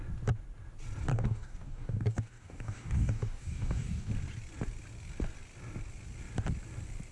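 Full-suspension mountain bike, a Santa Cruz Nomad, riding fast down rocky singletrack: a rough, shifting rumble of tyres over rock slab and dirt, broken by frequent sharp clacks and rattles from the chain and frame over bumps.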